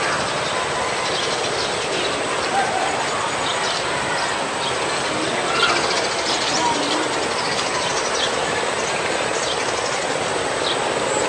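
Rural outdoor ambience: a steady hiss with scattered short bird chirps and a steady high insect-like tone.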